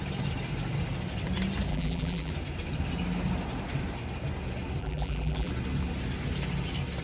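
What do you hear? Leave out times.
A steady low mechanical hum from a running motor, wavering a little in pitch, with faint scattered clicks.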